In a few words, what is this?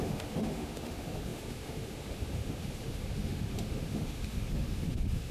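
thunderstorm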